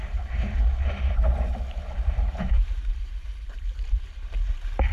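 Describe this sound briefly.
Small sailing rowboat with outrigger floats speeding through wind-driven chop: wind buffets the microphone in a heavy steady rumble, and the hull and floats hiss through the water with frequent sharp slaps and knocks.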